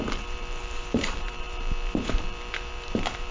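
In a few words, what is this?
footsteps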